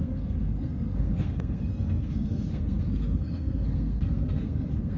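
Steady low rumble of a garden sightseeing tram in motion, heard from aboard, with a few faint clicks and rattles.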